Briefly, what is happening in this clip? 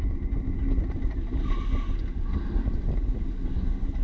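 1990 Mazda Miata's 1.6-litre four-cylinder engine running steadily at low speed, heard from inside the open cockpit with a heavy low rumble.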